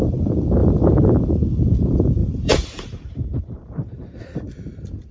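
A single rifle shot: one sharp crack about two and a half seconds in. Under it runs a dense low rumbling noise, which stops when the shot goes off.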